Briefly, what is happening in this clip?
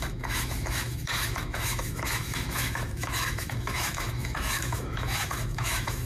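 Buffer tube being screwed by hand into the threaded stock adapter of a Citadel Boss-25 12-gauge shotgun.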